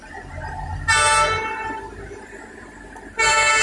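Two short horn toots, about two seconds apart, over the low rumble of the Vande Bharat electric train rolling past.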